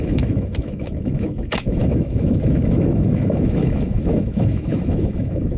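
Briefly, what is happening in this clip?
Wind rumbling on the camera microphone over choppy open water from a low layout boat.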